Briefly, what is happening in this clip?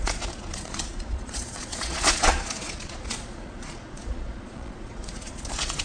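Plastic-foil wrappers of Topps Chrome baseball card packs crinkling and tearing open by hand.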